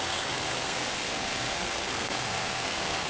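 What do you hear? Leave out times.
A few faint bird chirps over a steady background hiss of outdoor morning ambience.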